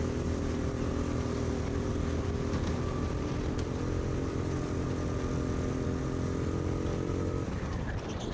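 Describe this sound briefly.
Go-kart engine running hard on track.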